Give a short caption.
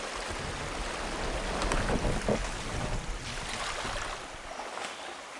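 A canoe being paddled upstream: river water flowing steadily.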